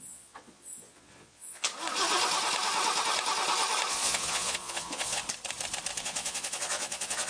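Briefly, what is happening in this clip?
MGC straight-six engine being turned over and starting in two spells.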